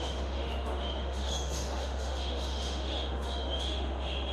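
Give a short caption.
Newborn puppy suckling on a feeding bottle.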